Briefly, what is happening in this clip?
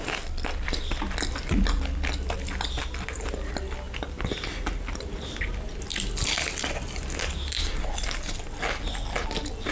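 Close-miked biting and chewing of fried chicken lollipops: crunchy bites into the coated chicken and steady chewing, with many irregular small clicks and crackles.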